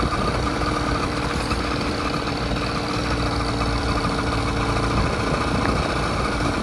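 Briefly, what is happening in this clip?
80cc motorized bicycle engine running steadily under way, its pitch nearly constant.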